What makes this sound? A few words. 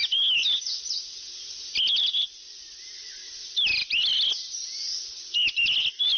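flycatcher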